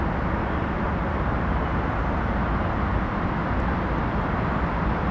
Heinz-Nixdorf-Ring, Paderborn, Deutschland - Hoepperteich ueber Wasser
My ministry
for you
says the place
is this:
There is a nest
in the middle of
everything
and you can come and go
as you like
as long as you
cry out
to me.
Kreis Paderborn, Nordrhein-Westfalen, Deutschland, 15 July 2020